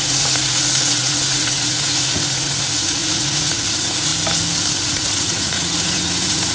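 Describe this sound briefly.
Garlic, onion and grated ginger sizzling steadily in hot oil in a nonstick saucepan, stirred and scraped with a wooden spatula, over a low steady hum.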